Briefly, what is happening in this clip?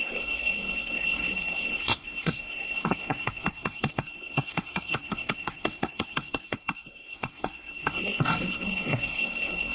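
A cleaver chops garlic cloves on a wooden chopping block.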